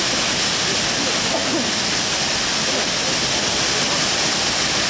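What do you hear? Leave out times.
Minoo Falls, a tall waterfall plunging into a rock pool: a steady, loud rush of falling water.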